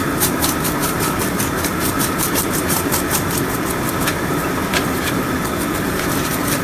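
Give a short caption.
Steady low background hum of room noise, with faint soft ticks and scrapes as a small knife and fingers peel the charred skin off a roasted poblano pepper on a cutting board.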